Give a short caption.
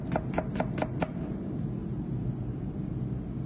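Chef's knife slicing an onion on a wooden chopping board.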